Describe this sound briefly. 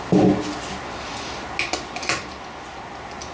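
A socket ratchet driving coach screws into a wooden stool seat.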